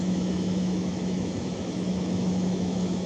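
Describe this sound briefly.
Boeing 737-800's CFM56-7B turbofan engines running at taxi idle as the airliner taxis: a steady hum and jet whine.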